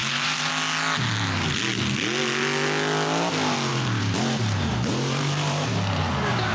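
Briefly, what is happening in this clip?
Mega mud truck's supercharged engine running at high revs, its pitch climbing and falling again and again as the throttle is opened and eased while the truck drives through the mud course.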